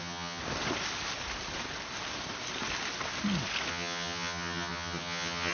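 Forest ambience: a steady rustling hiss with scattered faint ticks, and a brief low falling sound a little past halfway.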